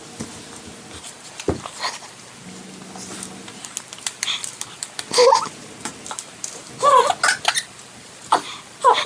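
Baby laughing and squealing in short bursts: one loud burst about halfway through, another pair a moment later, and a run of short laughs near the end. Light scattered taps come before the laughter.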